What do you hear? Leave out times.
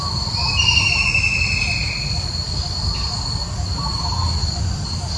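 Insects trilling steadily at a high pitch.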